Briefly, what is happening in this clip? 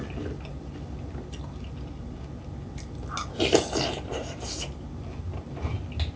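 A person chewing a mouthful of Cinnamon Toast Crunch and Raisin Bran cereal.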